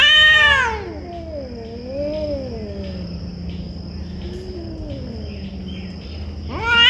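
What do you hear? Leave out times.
A calico cat and a ginger tabby in a face-to-face territorial standoff, growling with long, low, wavering yowls.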